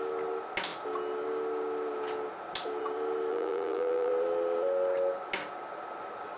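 AMO Sovereign phacoemulsification machine in irrigation/aspiration mode, sounding its aspiration tone: a steady multi-note tone that steps up in pitch several times as vacuum builds during cortex removal, then stops about five seconds in. Three sharp clicks break in, about a second in, near three seconds and near six seconds, over a faint steady high tone.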